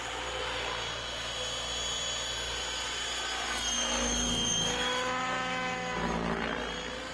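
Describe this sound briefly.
Radio-controlled model helicopter in flight: a steady high whine of its motor and rotors.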